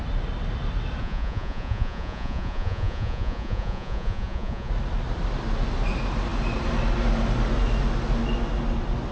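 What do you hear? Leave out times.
City street traffic, engines running in a steady rumble.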